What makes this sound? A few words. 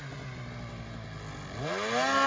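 snowmobile engine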